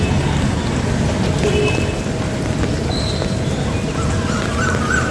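Outdoor street ambience on a wet road: a steady low rumble of distant traffic and wind, with a single sharp tap about two seconds in and a few faint short high chirps later.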